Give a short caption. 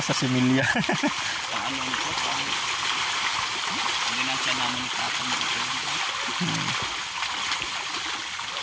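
A shoal of milkfish splashing and churning at the water surface as they feed under a pond feeder: a steady, rushing splash like running water.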